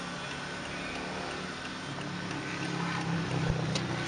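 Power window motor in a Mercedes-Benz S430 door running as the glass moves: a steady hum that grows louder about two seconds in, with a single knock shortly before the end.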